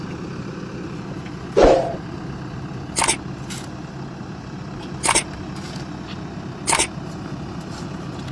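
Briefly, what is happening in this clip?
JCB 3DX backhoe loader's diesel engine idling steadily.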